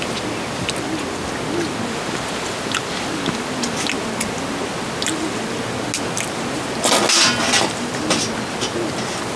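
Small clicks and scrapes of steel plates and a steel tumbler as people eat by hand. About seven seconds in comes one louder metallic clatter.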